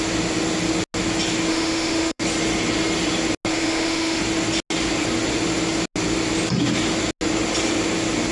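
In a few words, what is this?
room tone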